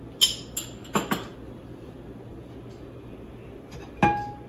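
A spoon clicking and tapping against a small bowl and a frying pan as ghee is spooned into the pan. There are a few light clicks in the first second and a half, then one tap a little after four seconds that rings briefly.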